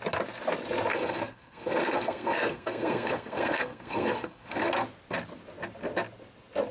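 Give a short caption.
Rope being pulled into the metal carriage of a ladder hoist: irregular scraping and rubbing against the frame, with scattered knocks.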